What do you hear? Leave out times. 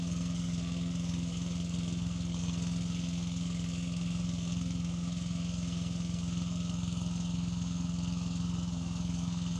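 A vehicle engine idling steadily close by.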